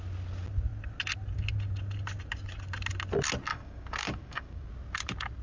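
Scattered light clicks and knocks from handling a 2008 Nissan Rogue's camshaft position sensor and its plastic wiring connector, the loudest a sharp knock about three and a half seconds in.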